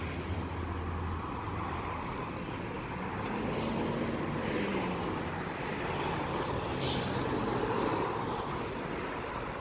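Road traffic at a city intersection: cars and buses passing with engine and tyre noise. Two short high hisses sound about three and six and a half seconds in.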